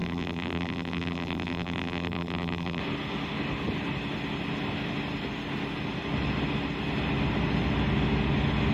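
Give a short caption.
Sterling hook lift truck's Detroit Diesel Series 60 engine running steadily to power the hydraulics as the hook arm is moved.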